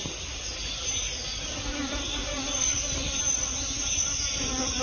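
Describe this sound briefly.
Steady high-pitched drone of insects.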